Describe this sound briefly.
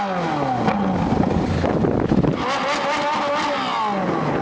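Ferrari 458 Spider's naturally aspirated V8 revved while parked: quick blips that rise and fall away.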